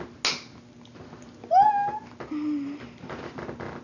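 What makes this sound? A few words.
plastic bottle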